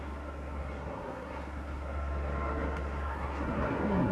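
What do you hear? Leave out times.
Jet airliner flying past.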